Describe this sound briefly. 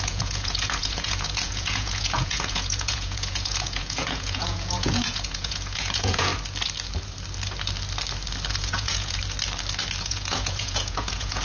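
An egg frying in hot oil in a nonstick pan, sizzling with a constant stream of crackles and pops. A steady low hum runs underneath.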